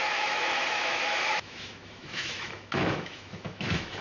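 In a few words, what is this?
hair dryer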